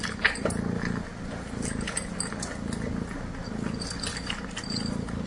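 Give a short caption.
Domestic cat purring while being stroked, a low rumble swelling and fading at a regular pace, with light clicking crunches of dry kibble as it eats.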